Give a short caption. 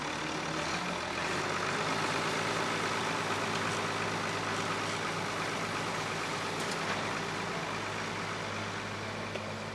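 Farm tractor engine idling steadily.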